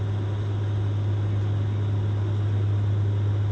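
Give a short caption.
Cabin sound of a De Havilland Canada Dash 8 Q400 turboprop, heard beside the propeller: a steady, loud low propeller drone over engine and airflow noise. The aircraft is descending on approach with its landing gear extended.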